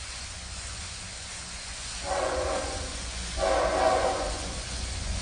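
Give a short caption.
Diesel freight train led by two CN locomotives approaching out of a tunnel, its engine rumble building.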